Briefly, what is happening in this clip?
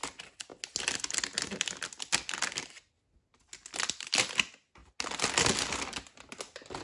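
Clear plastic bag crinkling and rustling as it is handled and pulled off a boxed speaker by hand.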